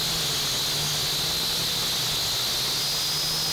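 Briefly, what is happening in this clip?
UDI U818A quadcopter's four small brushed motors and propellers whining steadily, heard close up through the drone's own onboard camera, with a constant high whine over a lower hum. The pitch wavers slightly as the drone manoeuvres.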